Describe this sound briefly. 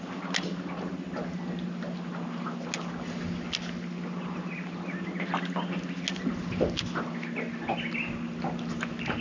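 Steady low hum of an electric trolling motor holding the boat, with about five sharp, separate clicks scattered through.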